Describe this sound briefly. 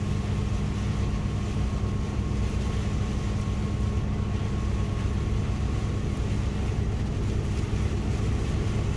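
Heavy rain pelting the windshield and roof of a truck cab, over the steady hum of the truck's engine and tyres on the flooded highway, heard from inside the cab.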